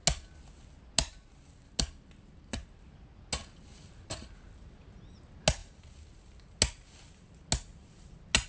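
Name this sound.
hoe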